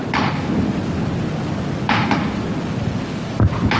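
A few scattered sharp knocks over quiet background noise, the loudest just before the end.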